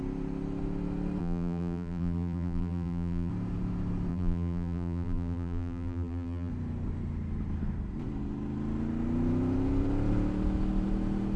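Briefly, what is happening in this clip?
Motorcycle engine under way, its revs repeatedly dropping at gear changes and climbing again.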